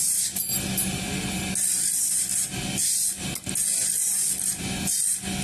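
Rasping scrapes of a cast aluminium hook rubbed against a brick to smooth off the casting flash, in repeated strokes a second or two apart, over a steady low hum.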